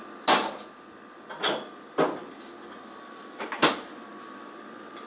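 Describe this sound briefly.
A refrigerator door being opened and shut and a glass jar being taken out: a handful of sharp knocks and bumps.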